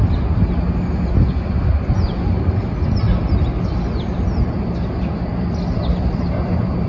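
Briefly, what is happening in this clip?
A steady low rumble with a faint machinery hum, with short, high, falling bird chirps scattered through it.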